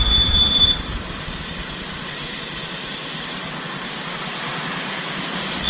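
Carbon monoxide alarm chirping, a long high beep about half a second in and another near the end, over a steady background rush; it is signalling carbon monoxide in the workshop from the smoky coal forge.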